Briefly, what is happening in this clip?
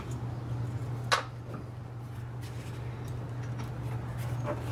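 Scattered clicks, knocks and rubbing as a rubber upper radiator hose and its clamp are worked onto their fittings by hand, over a steady low hum.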